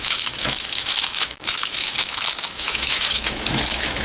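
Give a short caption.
Crinkling and tearing of a 1988 Topps Big baseball card pack wrapper as the pack is torn open by hand: a run of irregular crackles and rustles.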